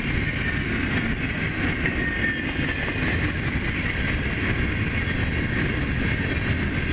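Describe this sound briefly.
Double-stack container freight train rolling past close by: a continuous rumble and rattle of steel wheels on rail.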